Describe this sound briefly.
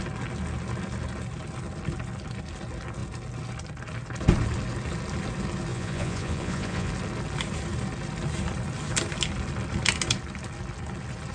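A saucepan of ramen and rice cakes bubbling on an induction cooktop.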